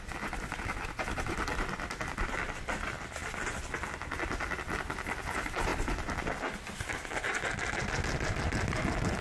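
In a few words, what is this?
scratching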